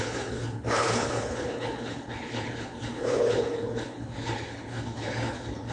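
A man breathing slowly and deeply during a stretch, with a soft breath rush about a second in. A faint steady low hum runs underneath.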